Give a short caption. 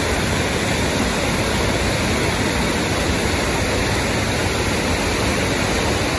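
Fast creek water rushing over rocky rapids, a steady unbroken rush.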